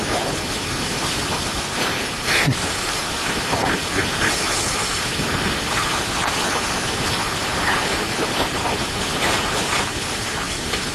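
A steady, faint hiss, with a few brief faint sounds, one about two seconds in and others a little later.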